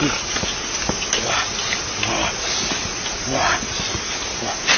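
Steady high-pitched insect drone with soft rustling of dry leaves, and one sharp machete chop near the end as a salak fruit cluster is cut from the palm.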